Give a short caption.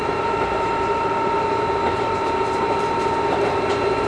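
KiHa 11-100 diesel-hydraulic railcar running between stations, heard from inside the cabin.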